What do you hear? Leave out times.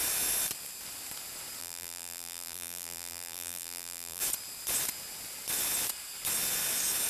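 RK-1860ZX geared-head metal lathe running, with a steady high whine and hiss that starts and stops abruptly many times.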